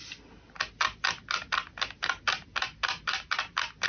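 Round watercolour brush scrubbing back and forth in a pan of dry watercolour in a plastic palette, working up pigment. It makes a faint, regular run of short scratchy strokes, about four a second, starting about a second in.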